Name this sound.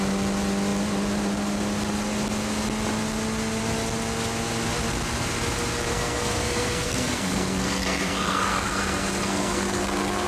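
race car engine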